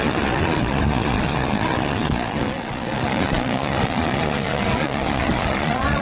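Floodwater from a flash flood rushing down a wadi: a dense, steady noise heaviest in the low range. Bystanders' voices are faintly heard, mostly in the second half.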